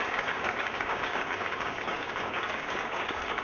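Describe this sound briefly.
Audience applauding.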